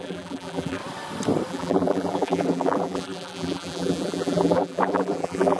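Indistinct voices with wind buffeting the microphone.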